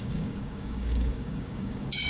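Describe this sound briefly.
Crisp deep-fried sigara böreği with a hand-rolled pastry shell being broken apart by hand, the shell crackling in several short crunches.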